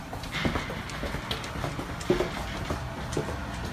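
Footsteps on a hardwood floor: a run of irregular knocks and light clicks, with a few brief squeaks, one louder knock a little past the middle.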